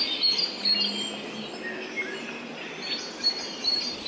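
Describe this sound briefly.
Songbirds chirping and singing, many short calls and quick trills one after another over a faint steady hiss.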